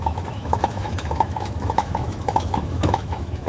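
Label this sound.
horse hooves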